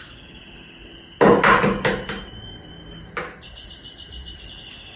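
An egg being knocked against the rim of a glass bowl to crack it: a quick cluster of sharp knocks about one and a half seconds in, then one more knock a second later. A faint steady high-pitched tone sits underneath.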